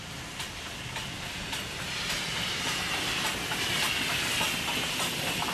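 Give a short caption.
TKt48 steam tank locomotive working a passenger train.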